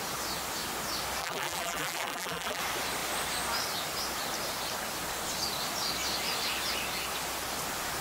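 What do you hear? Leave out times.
Breeze rustling through tall grass as a steady hiss.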